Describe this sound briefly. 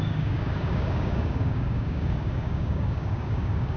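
Railway level-crossing alarm.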